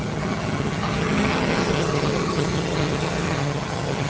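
Steady hum of a motor vehicle's engine running, growing a little louder about a second in.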